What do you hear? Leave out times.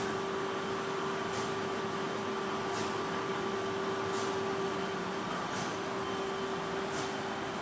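Wolf paper sheeter with an inline printing unit running.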